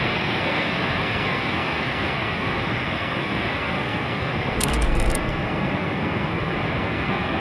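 Steady rush of surf and wind on a beach. About four and a half seconds in comes one short thump with a few sharp clicks.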